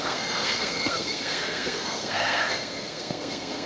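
Airport baggage hall ambience: a steady background hum with distant, indistinct chatter and a few light clicks.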